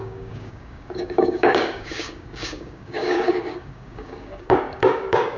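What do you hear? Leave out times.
Hand chisel cutting into Tasmanian oak end grain to clear dovetail waste: a string of sharp clicks and cracks as the edge bites the fibres.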